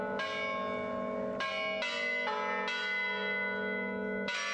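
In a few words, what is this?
church bells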